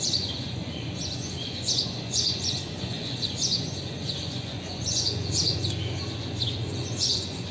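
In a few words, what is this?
bird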